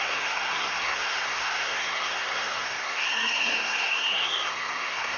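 Large audience applauding steadily, with a few thin high whistle-like tones over the clapping about halfway through.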